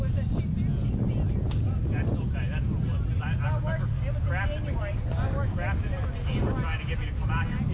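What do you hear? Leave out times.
Steady low rumble of wind buffeting the microphone, with indistinct voices of players chattering across the field.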